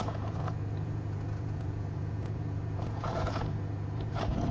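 Hands handling a cardboard box of trading cards: two quick taps at the start, then two short rustles about three and four and a half seconds in, over a steady low hum.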